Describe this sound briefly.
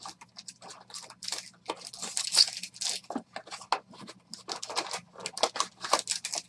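Trading card box and pack wrappers being torn open.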